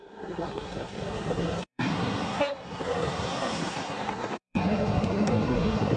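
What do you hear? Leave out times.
A string of short clips of British trains sounding their horns, many blasts in all, some two-tone and some falling in pitch as the train passes, over the rumble of trains on the line. The sound cuts off abruptly between clips.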